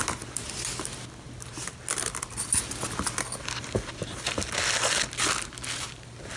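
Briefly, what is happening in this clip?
Tissue paper rustling and crinkling in handling bursts as a small Dior Diorama leather handbag is opened and its stuffing handled, with scattered light clicks from the bag's chain strap and clasp hardware.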